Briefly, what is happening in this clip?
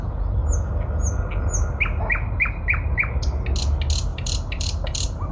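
Thrush nightingale singing: separate phrases of fast repeated notes, some dry clicking rattles, others runs of clear whistled notes, with short pauses between phrases.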